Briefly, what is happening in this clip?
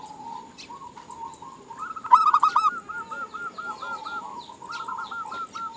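Zebra dove (perkutut) cooing: about six loud bursts of its rapid, stuttering coo series, with softer cooing between. This is a female's call to a male, of the kind used to provoke male doves into singing.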